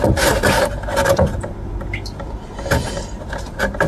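Scattered light clicks, knocks and rubbing as a tray on a homemade opal-cutting rig is handled and shifted into place; the rotary tool is not running.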